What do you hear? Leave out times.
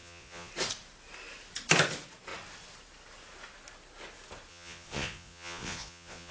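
Hand tools and wiring being handled at an open electrical panel, wire strippers among them: a string of about six separate clicks and knocks.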